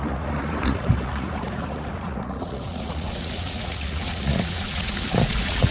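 Heavy rain pouring down onto open water and a boat deck, a steady hiss. The hiss dulls for a couple of seconds near the start, then returns, with a few light knocks.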